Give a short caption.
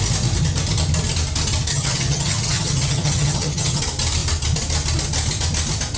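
Chevy 350 small-block V8 starting and running on open headers with the exhaust pipes unhooked.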